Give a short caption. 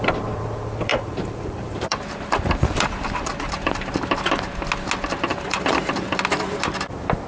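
Steel flare nut wrench clicking and clinking against the brake line tubing nuts and fittings of a proportioning valve as the nuts are loosened and the wrench is moved between them. It is a string of irregular sharp metallic clicks.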